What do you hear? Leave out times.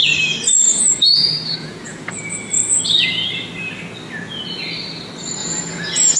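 Chicks peeping: many high, downward-sliding chirps in bursts of several at a time, with short lulls between.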